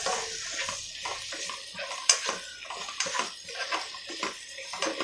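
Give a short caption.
A plastic spatula stirring sliced onions and green chillies frying in a pan, with frequent irregular knocks and scrapes against the pan.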